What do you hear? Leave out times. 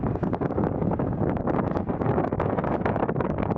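A car driving along a rough road, heard from inside the moving car: a loud, steady rumble with many small clicks and knocks.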